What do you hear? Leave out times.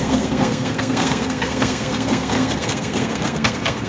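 Quarter-scale riding train rolling along its track: a steady motor hum under the rumble of the cars, with the wheels clicking over rail joints now and then.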